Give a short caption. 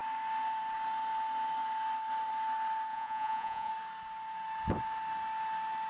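A power tool's electric motor switched on and running steadily, with a single high whine over an even rushing hiss.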